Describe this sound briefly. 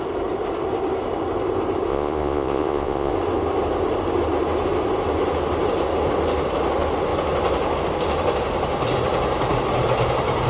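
JR Hokkaido 711 series electric train passing close by, its wheels clacking in a quick rhythm over the rail joints.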